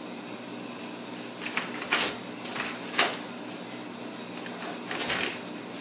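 Ragdoll kittens' claws scratching and scrabbling on a corrugated cardboard scratcher in a few short scratchy bursts, over a steady low hum.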